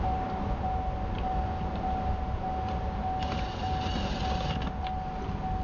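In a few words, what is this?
impact driver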